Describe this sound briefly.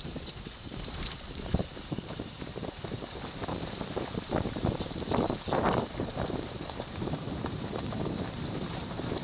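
A four-wheel-drive vehicle driving over a gravel dirt track, heard from inside its open-roofed cab: steady engine and tyre noise with wind on the microphone and a few knocks from bumps.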